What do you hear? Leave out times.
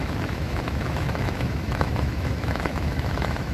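Steady rain falling on an umbrella: a dense mass of drops hitting at once, with a few louder single drops standing out now and then.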